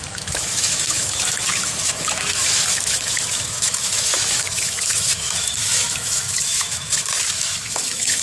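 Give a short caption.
Soft sand-cement blocks being crumbled by hand into a tub of water: gritty crumbling and crunching.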